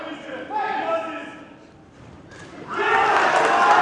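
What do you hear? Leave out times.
Voices calling out in a large hall, with the thuds of gloved punches and kicks landing during a kickboxing exchange.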